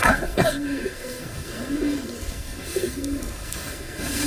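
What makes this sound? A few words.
pigeon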